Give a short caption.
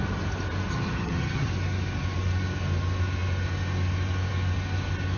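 Soviet UAZ off-road vehicle driving at low speed on a rough dirt track: a steady low engine drone with a steady higher whine above it.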